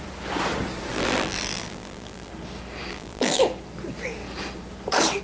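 Two short, sharp sneezes about two seconds apart, with a breathy huff shortly before them.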